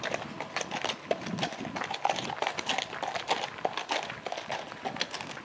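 A Clydesdale-cross mare's hooves and a person's boots crunching on gravel at a steady walk, with many irregular crunching steps.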